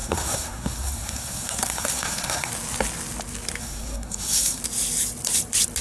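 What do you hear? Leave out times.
Dry red dirt and clay chunks crunching and crumbling as a gloved hand squeezes and rakes through them.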